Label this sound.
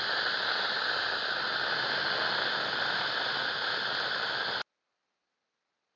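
torch flame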